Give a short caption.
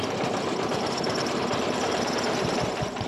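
Engine of a jugaad sugarcane-juice cart running and driving the roller cane crusher.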